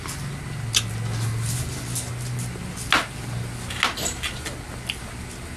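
Eating by hand: chewing and wet mouth smacks with a few short sharp clicks, two much louder ones a second apart near the middle, over a low steady hum.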